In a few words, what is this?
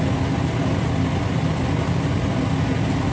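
kitchen utensils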